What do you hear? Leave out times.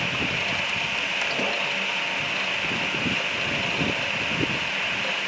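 Firewood saw-and-splitter machine running, its saw cutting into a log with a steady high whine.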